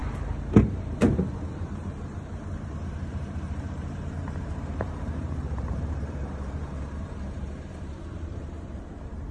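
A van door being handled: two sharp clunks about a second in, then a light click about halfway through, over a steady low rumble.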